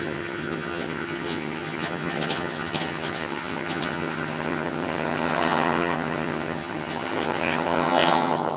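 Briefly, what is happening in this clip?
Road traffic and wind rush heard from a slow-moving electric scooter.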